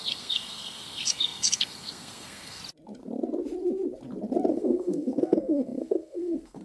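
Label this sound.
pigeon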